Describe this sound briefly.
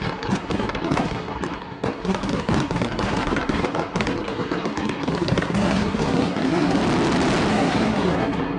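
Large aerial fireworks display: many shells bursting and crackling in rapid, overlapping succession.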